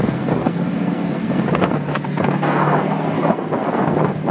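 Off-road buggy engine running while driving over a rough dirt track, with many sharp knocks and crackles from the bumpy ground and wind on the microphone.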